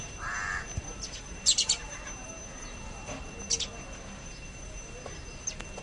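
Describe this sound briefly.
House sparrows chirping faintly: short, high, scattered chirps.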